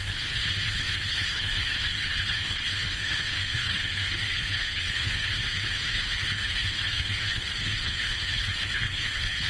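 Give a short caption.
Touring motorcycle cruising at a steady road speed: the engine runs with a low, even rumble under a constant rush of wind noise on the microphone.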